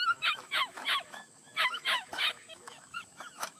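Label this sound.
puppy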